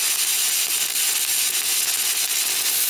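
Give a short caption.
Lincoln Magnum 250LX spool gun MIG welding one-inch aluminum, the arc running as a steady, dense hiss and crackle while a multi-pass bead is laid. It runs at about 425 inches a minute of wire at 25 volts, electrode positive.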